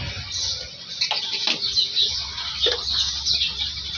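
Small birds chirping, short high chirps over and over, with one sharp click about one and a half seconds in.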